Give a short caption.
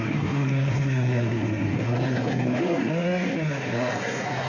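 A small car's engine revving hard, its pitch rising and falling again and again as it is driven fast through bends.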